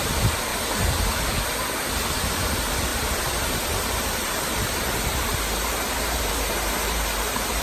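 Tiered waterfall cascading over rock ledges: a steady, even rush of falling and splashing water. A short low bump about half a second in.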